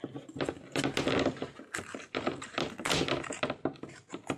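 A blade cutting and tearing the foam surround of a blown 4-ohm Philips computer speaker, heard as irregular scraping and ripping with sharp clicks and taps as the speaker is handled.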